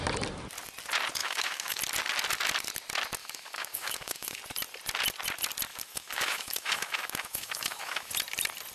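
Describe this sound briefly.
Nail gun driving nails through OSB floor panels into the shed's timber frame.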